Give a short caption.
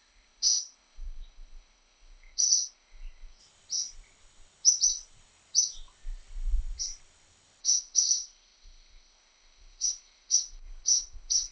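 A small bird chirping.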